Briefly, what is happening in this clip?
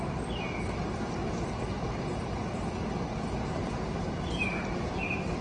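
Outdoor ambience.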